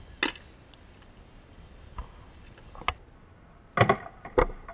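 Practice swords striking round painted Viking-style shields in a mock fight, each hit a sharp knock. There is one hit about half a second in, another near three seconds, then a quick flurry of three or four hits around four seconds.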